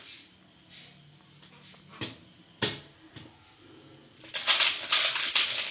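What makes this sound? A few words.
snail shells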